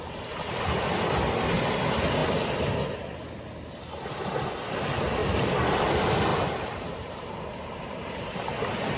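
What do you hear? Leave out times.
Small waves breaking and washing up a sandy beach.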